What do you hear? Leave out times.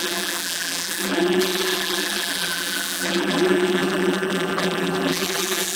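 A motor-driven sanding disc running with a steady hum, broken by several bursts of rasping as a Tasmanian Oak block is pressed against it to round off its corners.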